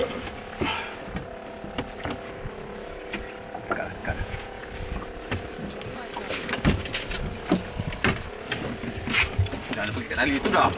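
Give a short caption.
Boat engine running steadily, with scattered clicks and knocks from the fishing rod and reel being worked, and one sharper knock late on.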